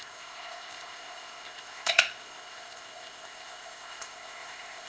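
Cottage cheese pancake batter frying in hot vegetable oil in a skillet, a faint steady sizzle with small crackles as spoonfuls go in. A single sharp clink stands out about two seconds in.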